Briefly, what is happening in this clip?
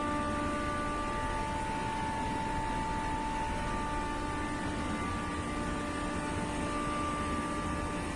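Steady, loud din of running machinery in a ship's pump room, pumps and a compressor.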